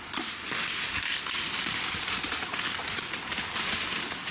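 A single sharp crack about a third of a second in, the bow shot at a whitetail doe. It is followed by irregular crunching and crackling of the deer bounding off through dry leaves and brush, fading away.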